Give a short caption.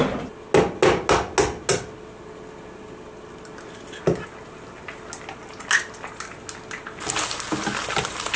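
Eggs frying in oil in a pan.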